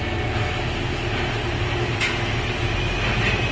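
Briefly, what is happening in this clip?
Steady jet whine from a Boeing 737-800 being pushed back on the apron.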